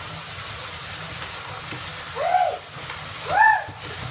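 Water running into a bathtub with a steady hiss. Two short high cries, each rising and falling in pitch, come about two and a half and three and a half seconds in.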